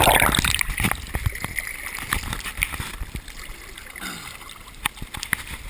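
River water splashing and gurgling around the camera as it dips under the surface, loudest in the first second. It then settles into quieter lapping with scattered small knocks and a sharper knock near the end.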